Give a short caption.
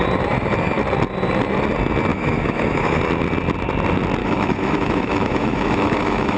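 Unlimited hydroplane's Lycoming T55 turbine engine running hard at racing speed, heard from inside the cockpit along with steady wind and water rush. Its whine drifts up and down in pitch as the throttle changes.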